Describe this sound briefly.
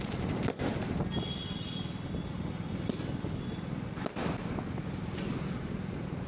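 Hero Honda Splendor Plus motorcycle's small single-cylinder four-stroke engine running as it is ridden, with wind on the microphone. A few sharp firecracker bangs cut through it.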